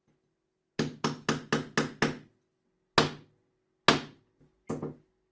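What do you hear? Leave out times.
Hammer striking a chisel held on a geode: three short runs of quick light taps.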